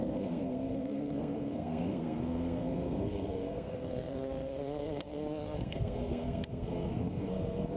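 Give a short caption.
Dirt bike engine running on a trail ride, heard loud from a helmet-mounted camera.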